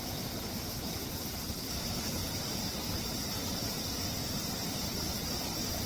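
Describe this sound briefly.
Cicadas droning steadily and high over the even rush of a mountain stream.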